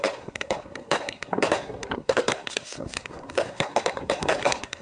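Fireworks going off in quick, irregular succession: a dense run of sharp bangs and pops, several a second, as the shells burst.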